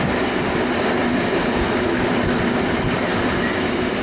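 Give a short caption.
Long intermodal freight train passing, pocket wagons carrying lorry trailers.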